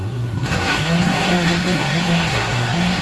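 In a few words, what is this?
blender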